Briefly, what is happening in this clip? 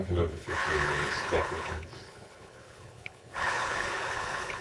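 Person blowing an Intex air bed up by mouth.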